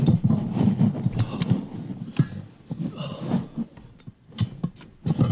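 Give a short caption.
Scuffling, rustling and sharp knocks of close handling noise, with faint bits of voice.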